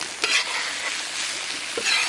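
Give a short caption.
Beef steak slices frying in oil in a shallow metal pan: a steady sizzle with a few sharp clicks along the way.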